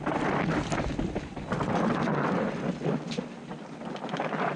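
Mountain bike tyres crunching and rattling over a rocky dirt trail, with many small clicks and knocks, louder for the first couple of seconds and then easing off.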